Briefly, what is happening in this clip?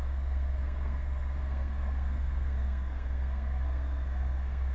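Rotax 912 engine and propeller of a PS-28 Cruiser light aircraft droning steadily, heard from inside the cabin.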